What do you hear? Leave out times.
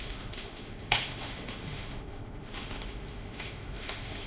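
Kitchen prep handling noises: scattered rustling and light clatter at the counter.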